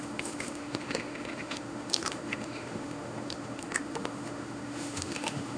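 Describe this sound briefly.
Close-miked biting and chewing of a soft white-bread sandwich filled with strawberry jam, cream and cheese: a string of small wet mouth clicks and smacks, with no talking.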